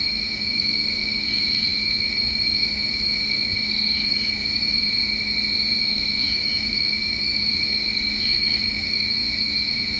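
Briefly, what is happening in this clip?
Night chorus of crickets trilling steadily.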